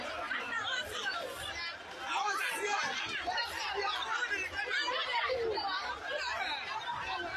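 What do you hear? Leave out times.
Crowd chatter: many voices talking at once in a continuous, overlapping babble, with no single speaker standing out.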